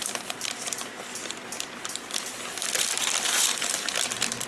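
Clear plastic bag crinkling and crackling as the model kit's plastic sprues are handled inside it, busiest and loudest about three seconds in.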